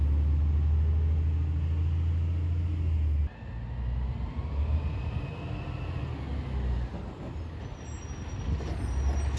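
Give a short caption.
Automated side-loader garbage truck at work.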